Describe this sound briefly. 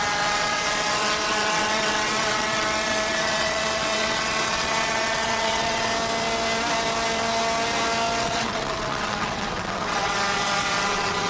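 Honda Challenge race car's four-cylinder engine heard from inside the cockpit: it pulls steadily up in revs along the straight.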